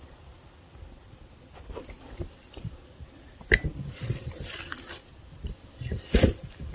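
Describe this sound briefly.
Irregular close crunches and knocks.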